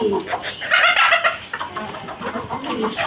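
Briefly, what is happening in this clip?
Domestic pigeons cooing and chickens clucking.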